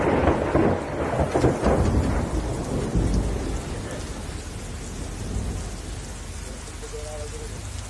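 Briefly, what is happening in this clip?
Thunder rolling over steady rain.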